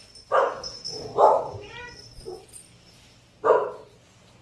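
Dog barking: two barks about a second apart, then a third about two seconds later.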